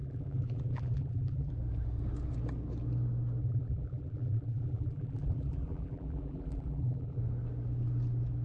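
Sportfishing boat's engine running with a steady low hum, with a few light clicks and taps scattered over it.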